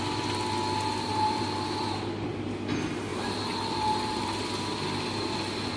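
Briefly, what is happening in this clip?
Large-format banner printer printing.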